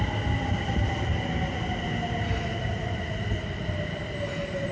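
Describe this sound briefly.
Yokohama Municipal Subway Blue Line train coming out of the tunnel and pulling into the station.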